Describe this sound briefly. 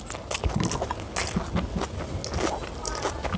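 Close-miked eating sounds: a person chewing fried rice with lips smacking, many short wet clicks throughout, as fingers gather the last grains from the plate.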